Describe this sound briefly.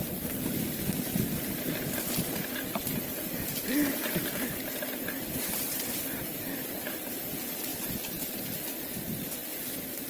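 Mountain bike riding fast down a dirt singletrack: tyres rolling over dirt and the bike rattling, with scattered sharp clicks and knocks over a steady rush of wind on the helmet-camera microphone.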